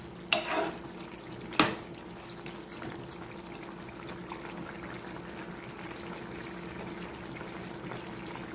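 A metal spoon stirring a simmering curry in an aluminium kadai, knocking against the pan twice in the first two seconds, the second knock the loudest. After that the curry simmers gently with a steady faint hiss and a thin steady hum.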